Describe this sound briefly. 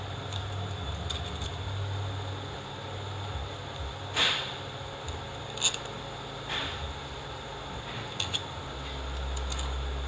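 Occasional light metallic clinks and taps of small bolts and brackets being handled and set onto an RE4R01A transmission valve body, over a low, uneven rumble.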